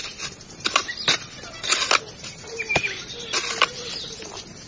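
A hand hoe chopping and scraping into stony, gravelly soil: several sharp strikes at irregular intervals.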